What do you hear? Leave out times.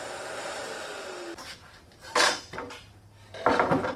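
Plunge-cut track saw running on a guide rail, ripping through a thick live oak slab.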